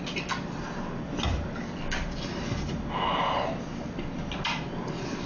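Close-up eating sounds: a man chewing a mouthful of gomtang and rice, with scattered sharp clicks of a metal spoon and chopsticks, and a brief mouth sound about three seconds in.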